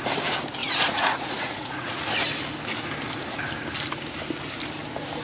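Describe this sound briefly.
Dry leaf litter rustling and crackling under the feet of long-tailed macaques moving about.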